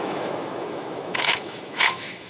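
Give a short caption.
Saiga 12 semi-automatic 12-gauge shotgun firing 2¾-inch 1-ounce rifled slugs: six loud shots, each with a long echo dying away.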